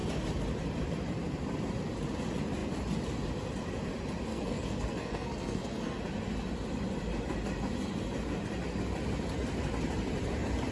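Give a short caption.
Cars of a freight train rolling past at speed: a steady rumble of steel wheels on the rail, with clacking over the joints.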